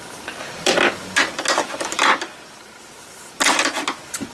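Crochet hook and small craft tools handled and set down on a tabletop: a run of sharp clicks and taps about a second in, then a second short cluster near the end.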